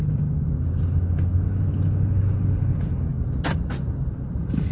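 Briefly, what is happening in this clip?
Car engine and road rumble heard from inside the cabin while driving, a steady low hum.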